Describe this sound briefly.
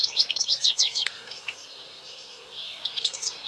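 Burning wood embers crackling with sharp pops.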